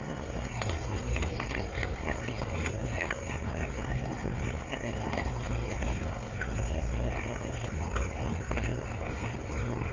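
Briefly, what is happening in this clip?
Crickets trilling in one steady high-pitched tone, with faint scattered clicks and rustles of raccoons eating dry food close by.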